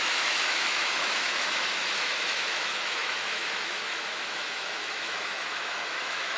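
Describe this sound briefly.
Steady hiss of water on a flooded skid pad: car tyres swishing through standing water and water spraying.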